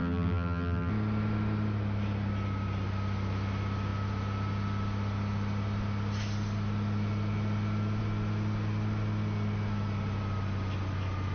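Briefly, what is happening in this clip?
Hino 500 truck's diesel engine running steadily under load, heard from inside the cab.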